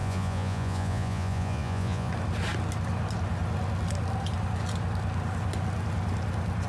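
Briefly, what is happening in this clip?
Charcoal fire crackling under bushmeat roasting on a wire grill, with scattered sharp pops of dripping juices, over a steady low rumble.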